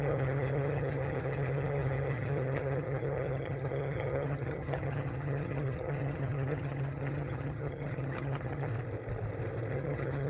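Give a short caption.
Steady wind and tyre noise from riding a bicycle along pavement, heard through the camera's microphone as a constant rumble with no break.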